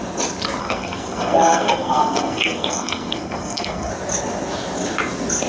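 A person chewing food, with soft, wet mouth clicks, then drinking cola from a plastic bottle, with sharp little clicks about three and a half seconds in.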